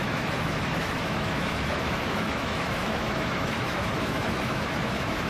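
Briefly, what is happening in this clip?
Rounded river cobblestones sliding down a heaped cargo and pouring into the conveyor trough of a barge's hold: a steady, dense clatter of rock flow during unloading.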